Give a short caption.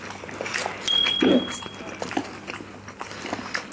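Close-miked eating: two people slurping and chewing instant noodles, with many small wet clicks and smacks.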